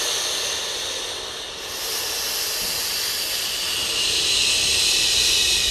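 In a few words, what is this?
hiss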